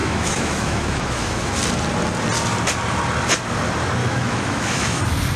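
Steady street traffic noise, with a handful of short, sharp sounds over it.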